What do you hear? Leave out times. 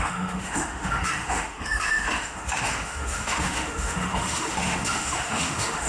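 Passenger coaches of a departing Pakistan Railways express train rolling past close by, their wheels clicking and knocking over rail joints in a constant uneven clatter over a low rumble.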